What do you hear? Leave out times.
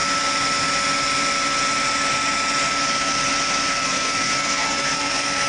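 Log-sawing machine with a circular saw blade running steadily, a constant high whine over even machine noise, while a log is fed along its carriage into the blade.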